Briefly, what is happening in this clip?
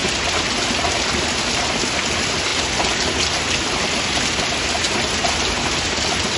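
Heavy rain falling steadily: an even hiss dense with the ticks of individual drops, with no swells or breaks.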